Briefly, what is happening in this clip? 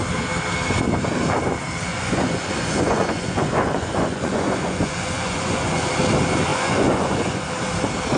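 Aircraft engines running, with a steady whine held at one pitch throughout.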